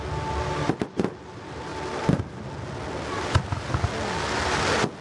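Fireworks display: aerial shells bursting with a quick series of sharp bangs, about ten in all. Underneath them a rushing hiss of noise builds through the middle and cuts off shortly before the end.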